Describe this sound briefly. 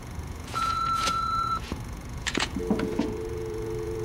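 Telephone sounds.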